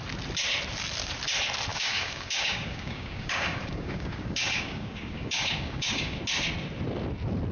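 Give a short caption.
Strong wind buffeting the microphone: a steady low rumble.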